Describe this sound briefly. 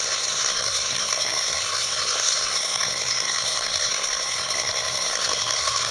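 Film projector running steadily: a constant mechanical whirr and clatter from its motor and film mechanism.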